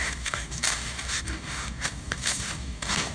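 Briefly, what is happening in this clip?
Trading cards and paper pack wrappers from a 1990 Fleer basketball box being handled.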